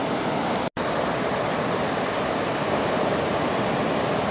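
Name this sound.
ocean waves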